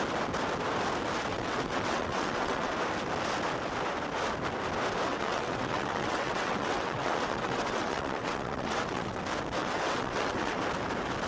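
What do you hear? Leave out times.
Steady wind rushing over a microphone held out of the window of a moving steam-hauled train, with the train's running noise underneath.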